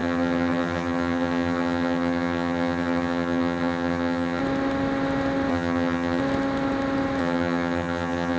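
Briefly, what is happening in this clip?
The PopWing's electric motor and propeller heard through its onboard camera: a steady buzzing hum at one unchanging pitch, at a constant cruise throttle, over an even hiss of air rushing past.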